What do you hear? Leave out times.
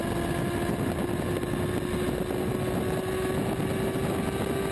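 Yamaha R6 sport bike's inline-four engine running at steady cruising speed.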